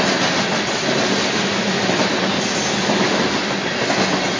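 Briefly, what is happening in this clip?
BNSF covered hopper cars of a freight train rolling past at steady speed: a continuous rumble and rattle, with the wheels clacking over the rail joints again and again.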